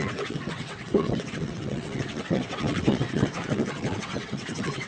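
A small white eraser block being scrubbed in short, quick back-and-forth strokes over the leather of a Red Wing 877 moc toe boot in Oro Legacy leather, working off indigo dye transfer (crocking).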